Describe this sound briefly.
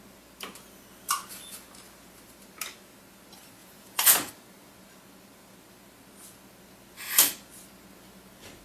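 Capacitor-discharge resistance welder with parallel electrodes welding motor wires onto commutator bars.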